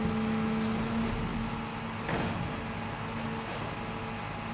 via ruggi 8 - waste truck
waste truck at work